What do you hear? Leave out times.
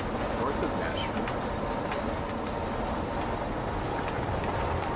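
Steady road noise inside a moving bus at highway speed: a continuous drone of engine and tyres, with frequent sharp clicks and rattles from the cabin.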